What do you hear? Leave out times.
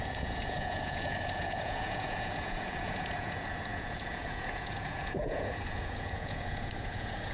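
Underwater sound through a submerged camera: a muffled bubbling, watery background over a faint steady hum.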